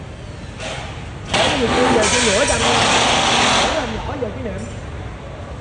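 A loud burst of hissing noise lasting about two seconds, starting suddenly about one and a half seconds in, with people talking underneath.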